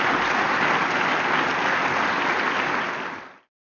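Audience applauding steadily, fading out quickly near the end.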